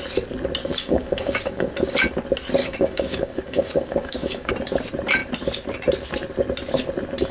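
Kitchen clatter: metal cutlery and pans clinking and scraping in many quick, irregular clicks over a steady hum.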